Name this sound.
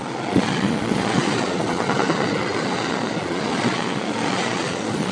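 passenger train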